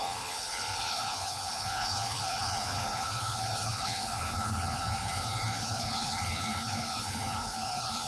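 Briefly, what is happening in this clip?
Electric hair clippers switching on and running with a steady buzz while shaving a man's head, the pitch dipping briefly now and then.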